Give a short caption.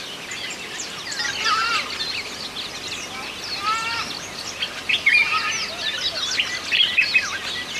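A chorus of many small birds: dense, overlapping short high chirps and twitters.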